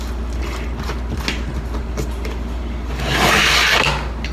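Plastic screw cap being twisted off a large jug of Elmer's school glue: faint scattered clicks, then a louder rubbing rasp about three seconds in that ends in a sharp click.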